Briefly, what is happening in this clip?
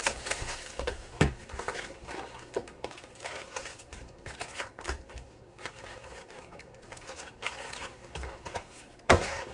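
A cardboard hobby box of trading cards being torn open and its foil card packs taken out and handled.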